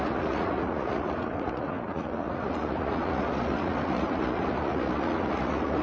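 A battery of truck-mounted multiple rocket launchers firing a salvo: rockets leave in rapid succession, merging into one continuous loud rushing noise with a slight dip about two seconds in.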